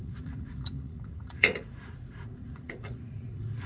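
Ratchet and 15 mm socket clinking on a car's oil drain plug as it is loosened: a few separate sharp metal clicks, the loudest about one and a half seconds in with a short ring.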